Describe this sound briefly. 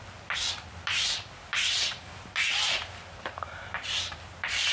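Chalk on a chalkboard.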